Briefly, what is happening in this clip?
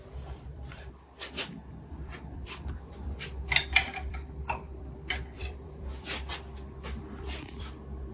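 Close handling of paper sachets and small items on a tabletop.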